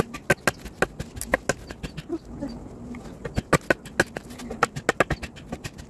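Sickle blade chopping firewood: sharp strikes on wood coming several a second in irregular bursts, with short pauses between them.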